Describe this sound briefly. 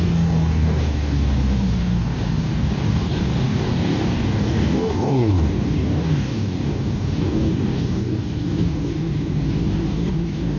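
Motorcycles riding past on a city street, their engines revving. Several pass-bys fall in pitch as the bikes go by, over a continuous rumble of engines.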